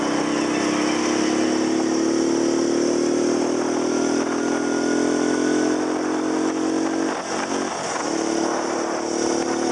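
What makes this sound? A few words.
scooter engine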